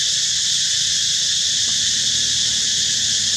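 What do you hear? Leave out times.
Steady, unbroken high-pitched chorus of many insects.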